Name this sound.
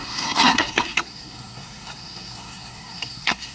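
machete on bamboo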